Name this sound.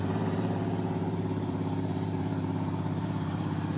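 pickup truck engine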